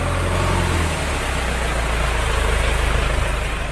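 Engine of a large truck running as it drives slowly past close by: a steady low rumble that grows louder, peaks about three seconds in, then starts to fade near the end.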